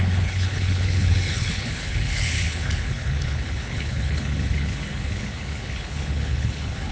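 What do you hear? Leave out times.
Street traffic.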